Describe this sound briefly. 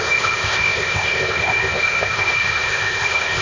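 Loaded rock train's open-top cars rolling past at speed: a steady roar of steel wheels on rail with a continuous high ringing tone.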